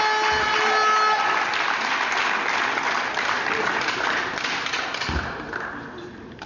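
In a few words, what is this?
horn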